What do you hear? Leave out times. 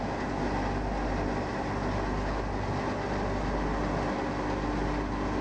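Straw pellet production line machinery running steadily: a hammer mill with its electric motor and a belt conveyor, making a loud, even noise with a constant hum.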